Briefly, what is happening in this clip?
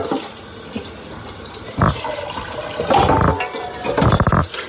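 Kitchen work sounds.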